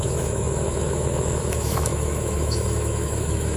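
Steady low drone of the Excalibur homebuilt light aircraft's engine and propeller in flight.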